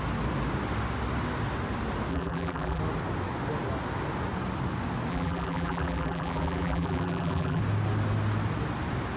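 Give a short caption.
Steady road traffic noise from cars passing on a busy street.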